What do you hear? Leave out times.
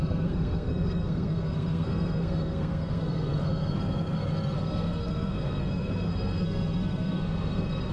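Helicopter in flight: loud, steady rotor and turbine noise, a deep drone with a thin high whine over it.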